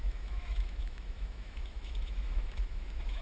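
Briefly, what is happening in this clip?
Footsteps and brushing through dry leaves and undergrowth, with scattered crunches and snaps, over a low rumble from movement of the worn camera.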